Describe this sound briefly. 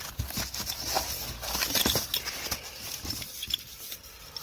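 Cardboard box and foam packaging being handled and rustled as replacement hinges are unpacked, with scattered clicks and knocks.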